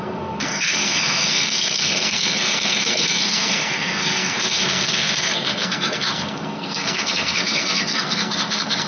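Bathroom sink tap turned on about half a second in and running for about five seconds, then shut off, followed by a manual toothbrush scrubbing teeth in quick back-and-forth strokes, about four a second.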